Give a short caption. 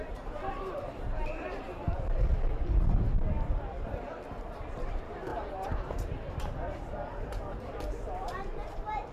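Indistinct chatter and calls from spectators and players at a football ground.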